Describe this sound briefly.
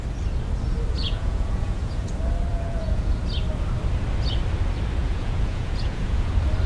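Nature ambience.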